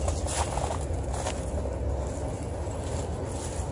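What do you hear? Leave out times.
Freight train rolling past: a steady low rumble of wheels on rail, with scattered short high clicks and hisses over it.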